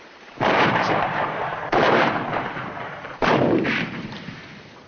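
Three cannon shots of a gun salute, about a second and a half apart, each dying away slowly.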